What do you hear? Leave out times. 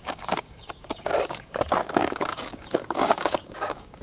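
Layered leaf sheaths of a banana trunk being peeled and split apart by hand: irregular, crisp tearing and snapping sounds in short bursts.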